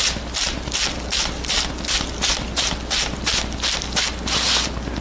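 Crumpled bubble wrap loaded with wet paint dabbed repeatedly onto card stock: a crisp plastic-on-paper pat about three times a second.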